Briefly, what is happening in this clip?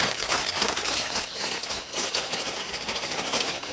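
Plastic grain spawn bag crinkling and the grain inside rustling as the bag is shaken and kneaded by hand, mixing the freshly injected culture through the grain so it does not pool at the bottom.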